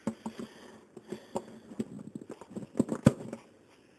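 Irregular clicks and light knocks from handling an acoustic guitar and its strings as the last strings come off, with two sharper knocks about three seconds in.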